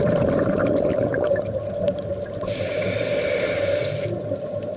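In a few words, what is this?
scuba regulator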